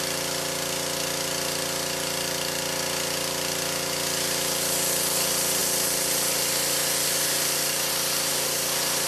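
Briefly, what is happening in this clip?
Pressure washer running steadily.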